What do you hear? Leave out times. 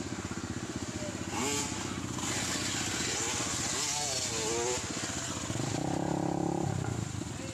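Quad (ATV) engines revving up and dropping back again and again as the quads ride the trail, the pitch wavering up and down throughout.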